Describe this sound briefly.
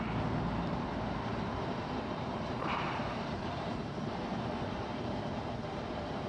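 Ground fountain firework spraying sparks with a steady hiss.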